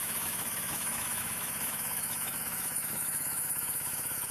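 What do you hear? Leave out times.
Single-cylinder diesel engine of a 12-hp Rusich T-12 mini tractor running steadily as the tractor pushes snow with its front blade.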